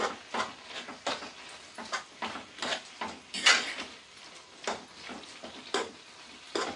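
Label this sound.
stirring pan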